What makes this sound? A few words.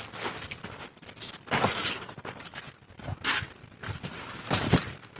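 rustling leaves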